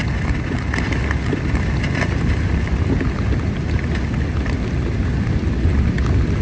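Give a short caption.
Steady rain falling on a tent's fabric, heard from inside the tent, with many single drops ticking through the even hiss.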